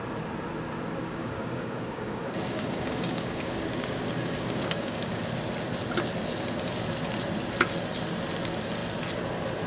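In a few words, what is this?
sizzling meat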